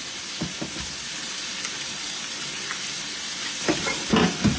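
Carne asada sizzling steadily on a hot comal. A few sharp utensil knocks near the end, the loudest about four and a half seconds in.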